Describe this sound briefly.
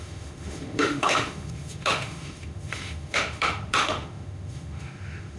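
A utensil clinking against a bowl as soft macadamia nut cheese is spooned into a salad: about a dozen short, irregularly spaced knocks.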